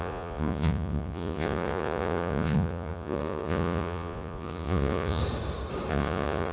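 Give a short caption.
A squash rally.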